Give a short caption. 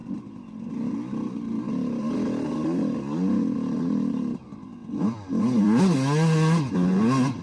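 Single-cylinder two-stroke dirt bike engine (a 2002 Suzuki RM125 with an Eric Gorr 144 big-bore kit) revving up and down as the throttle is worked on a trail ride, its pitch rising and falling continually.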